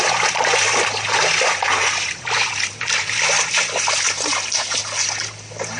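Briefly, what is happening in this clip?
Bare feet wading through shallow muddy water, with many short, irregular splashes and sloshes at each step. A faint steady low hum runs underneath.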